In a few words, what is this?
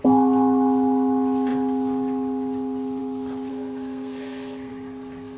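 singing bowl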